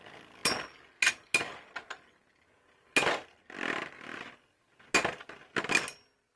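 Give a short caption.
Beyblade spinning tops clashing with each other and knocking against the wall of a plastic stadium: a long series of sharp, irregular clacks, some loud, with a faint scraping hiss between hits.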